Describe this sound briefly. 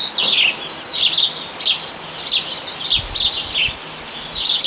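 Small birds chirping.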